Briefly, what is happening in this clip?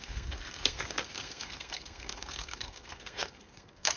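Dry bark and dead twigs being torn and snapped off by hand for tinder and kindling.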